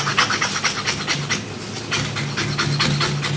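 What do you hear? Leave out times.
Charred hair and skin being scraped off a singed goat trotter in quick repeated rasping strokes.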